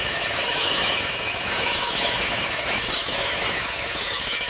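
Machinery handling a drum of paint runs with a steady rattling clatter and hiss, cutting off suddenly near the end.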